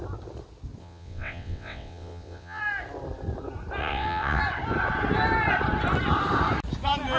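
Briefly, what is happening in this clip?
Footballers' shouts carrying across an open pitch: a few short calls.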